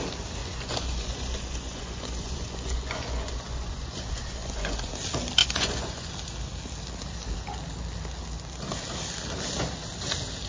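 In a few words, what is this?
grilling meat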